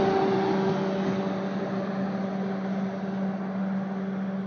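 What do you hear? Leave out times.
Eurostar Class 373 high-speed train passing at moderate speed.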